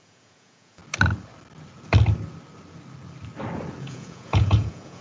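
Clicks and taps from a computer keyboard and mouse being worked close to the microphone. They start about half a second in: about six sharp strikes at irregular intervals, the loudest about one and a half seconds in and near the end.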